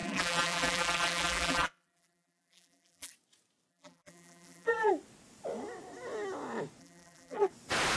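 A burst of TV-static white noise used as an edit transition, starting and cutting off abruptly after about a second and a half. After a silent gap come a few short whining cries that fall in pitch, and near the end a second, quieter burst of static begins.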